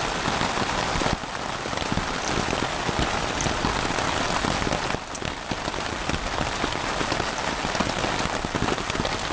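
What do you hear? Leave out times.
Heavy rain falling steadily on a tarpaulin shelter, a dense even hiss of drops.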